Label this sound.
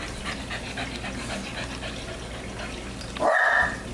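dog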